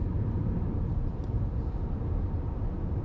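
A car driving along a road, heard from inside the cabin: a steady deep rumble of tyre and road noise with the engine underneath.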